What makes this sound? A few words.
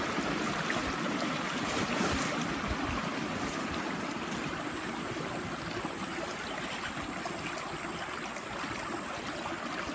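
stream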